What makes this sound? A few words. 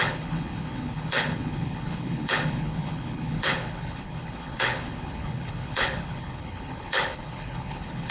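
ticking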